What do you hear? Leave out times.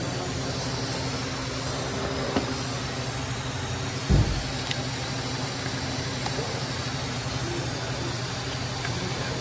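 A few sharp metal clicks and knocks from hand tools working the battery hardware in a car's engine bay, over a steady background hum and hiss.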